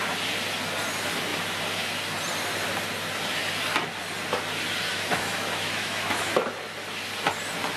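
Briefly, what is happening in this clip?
Numatic Henry 160 cylinder vacuum cleaner running steadily while its floor tool is worked over carpet, a constant rushing hiss of motor and airflow.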